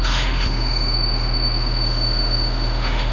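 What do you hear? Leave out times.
Ford TW-20 tractor's six-cylinder diesel engine running steadily, its note shifting abruptly a few times.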